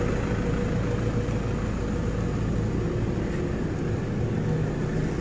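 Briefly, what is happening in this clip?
An engine running steadily at idle: a low, even drone with a few faint steady tones.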